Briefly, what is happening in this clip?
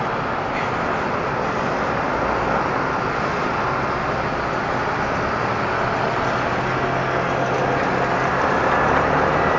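Wind rushing over the microphone of a moving motorcycle, with the Yamaha Sniper 155 VVA's single-cylinder engine running steadily beneath it, while riding in traffic.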